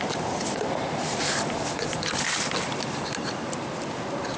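Foil seal in the neck of a plastic motor-oil jug being pierced and torn open with a metal tool: a string of sharp clicks and scratchy crinkling, loudest about one to two and a half seconds in.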